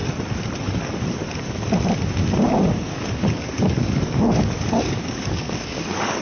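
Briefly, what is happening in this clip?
A dog sled running along a snow trail.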